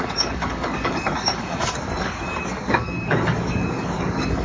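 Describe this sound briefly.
Case CX250C excavator's diesel engine running as the machine travels on its steel tracks, with frequent clanks from the tracks.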